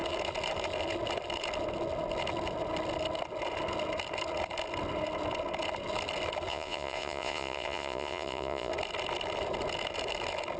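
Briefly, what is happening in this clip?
Steady droning rumble of a mountain bike rolling down a dirt trail, heard through a GoPro Hero's housing on a handlebar mount: wind, tyres on dirt and frame vibration blend into one constant hum without a break.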